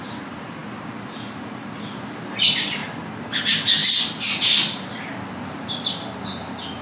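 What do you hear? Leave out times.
Birds squawking and chirping in short, sharp, high-pitched calls that come in bunches of several at a time.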